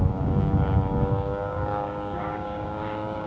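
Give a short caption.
Edge 540 radio-controlled aerobatic model airplane in flight.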